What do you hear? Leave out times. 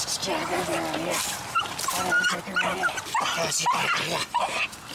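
Young pit bull whining and yelping in short, rising and falling cries while straining on a harness toward a muskrat in a rolling wire cage, worked up by high prey drive. Scattered scuffs and clicks from paws and the cage on gravel.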